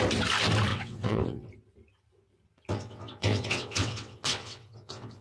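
Water splashing and spattering onto a hard surface: one heavy splash near the start, then, after a short break in the sound, a run of repeated splashes.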